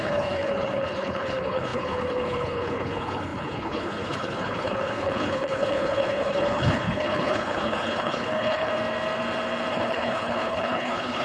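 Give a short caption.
Sur-Ron electric dirt bike's motor and drivetrain whining as it rides along pavement, with tyre noise underneath.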